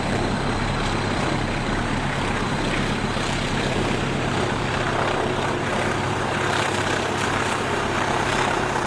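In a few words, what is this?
diesel locomotive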